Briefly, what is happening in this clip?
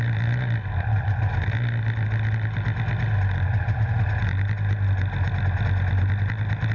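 Superkart's two-stroke engine heard close up from onboard, running at low revs with repeated short throttle blips.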